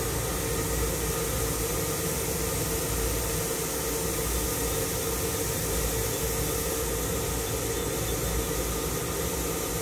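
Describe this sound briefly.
Powered-up Swiss-type CNC lathe running: a steady hum and hiss with a constant mid-pitched whine, without separate knocks or changes.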